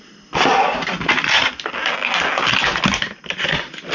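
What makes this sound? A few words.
plastic packaging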